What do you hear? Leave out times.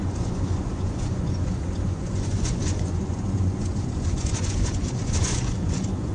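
Steady low road and engine rumble heard inside a moving car's cabin, with short crackles now and then.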